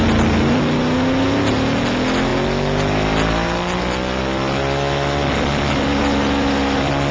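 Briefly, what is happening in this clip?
Racing motorcycle engine heard onboard at speed.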